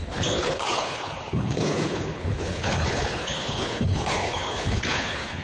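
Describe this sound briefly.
Squash rally: the ball is struck by rackets and smacks off the walls and floor again and again, while shoes squeak briefly and often on the wooden court floor.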